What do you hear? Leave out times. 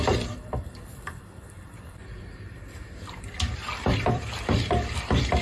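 A whisk stirring milk in a pot: liquid swishing with frequent, irregular taps of the whisk against the pot.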